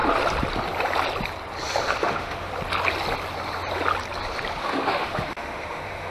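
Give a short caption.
Shallow creek riffles flowing and burbling.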